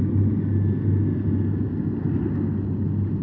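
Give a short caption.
Kubota DC-70 combine harvester's diesel engine running steadily with a deep drone while it cuts rice in a muddy field.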